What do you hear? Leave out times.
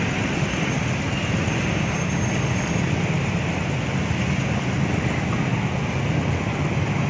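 Street traffic noise of coaches, cars and motorbikes crawling slowly through a congested road, with a steady low drone of diesel bus engines.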